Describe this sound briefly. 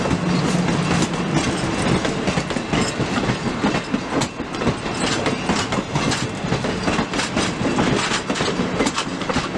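Steel passenger cars of a train rolling past close by: wheels clicking over the rail joints with many irregular clacks over a steady rumble and rattle.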